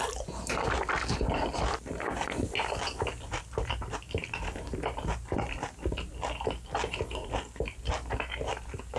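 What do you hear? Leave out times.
Close-miked eating.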